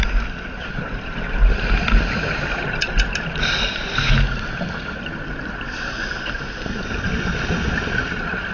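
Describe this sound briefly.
A scuba diver breathing through a regulator underwater.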